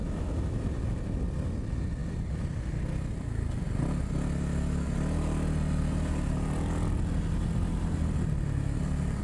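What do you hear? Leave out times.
Dirt bike engine running on a trail ride, its note rising and falling with the throttle.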